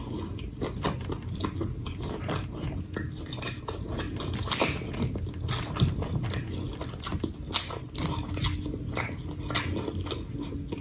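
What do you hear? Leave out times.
Close-up eating sounds from a seafood boil: wet chewing and lip smacking.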